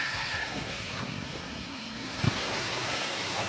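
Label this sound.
waves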